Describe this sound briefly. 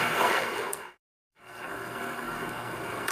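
Metal ladle knocking against a metal cooking pot of chicken liver curry, about six sharp clanks, the last one ringing briefly, over a steady hum.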